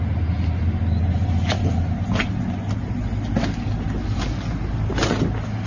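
Footsteps on a dirt and gravel path, about one step every three-quarters of a second, over a steady low rumble.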